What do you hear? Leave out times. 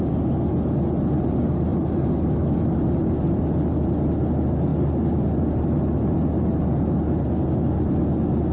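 Steady cabin noise of a Boeing 737 jet airliner in cruise flight: a low, even rush of engine and airflow noise that does not change.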